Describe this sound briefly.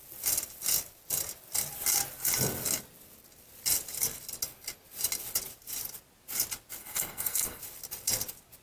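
Gravelly bonsai potting mix scooped with a small plastic cup from a metal mesh colander and poured, grit scraping and rattling in bursts.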